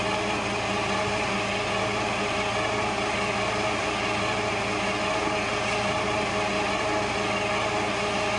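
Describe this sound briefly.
1999 International digger derrick truck's engine running steadily, driving the Altec derrick's hydraulics.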